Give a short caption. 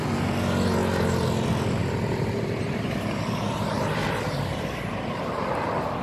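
Motor vehicles passing on a road.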